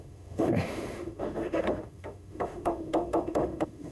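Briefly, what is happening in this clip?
Hands working a rubber washer-fluid hose onto a small plastic hose coupling: irregular clicks, rubbing and light knocks of rubber and plastic being pushed together.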